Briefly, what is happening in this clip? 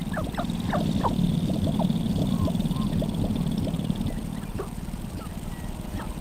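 Sharp-tailed grouse on a lek, calling in many short clucks and cackles mixed with some rising and arching whine-like notes.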